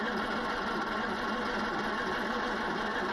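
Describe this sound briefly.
1948 Bedford six-cylinder engine turned over on the starter motor after 15 to 20 years of sitting.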